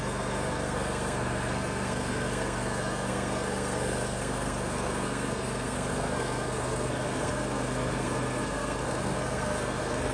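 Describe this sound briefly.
John Deere X320 riding lawn tractor's engine running steadily at a constant speed, heard from the driver's seat.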